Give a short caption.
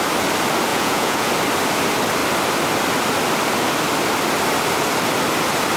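Whitewater rapid rushing over rocks and a wedged log, a loud, steady, even rush of water.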